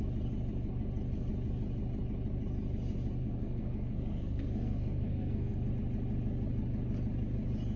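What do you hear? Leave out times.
Heavy diesel truck engine idling steadily with a low, even rumble, and a few faint clicks over it.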